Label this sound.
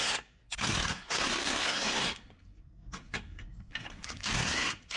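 power tool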